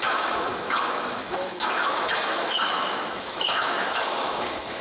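Squash rally on a glass court: a string of sharp ball strikes off rackets and walls every half second to a second, ringing in a large hall. Two short high shoe squeaks on the court floor come about halfway through.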